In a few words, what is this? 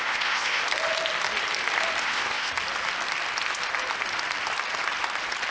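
audience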